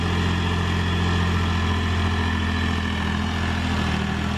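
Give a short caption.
Mahindra 3525 tractor's diesel engine running steadily, its pitch shifting slightly a few times as it works a box blade through dirt.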